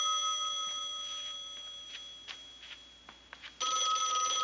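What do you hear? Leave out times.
A short steady tone.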